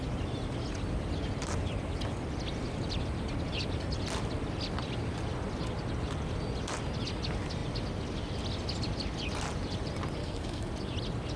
Taipei, Taiwan - Footsteps
Honor Guard, Footsteps, Sony ECM-MS907, Sony Hi-MD MZ-RH1